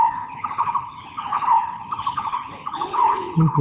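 A bird calling over and over, less than a second apart: each call is a quick rattle of notes ending in a short note. A thin, steady high whine runs underneath, and a low voice is heard briefly near the end.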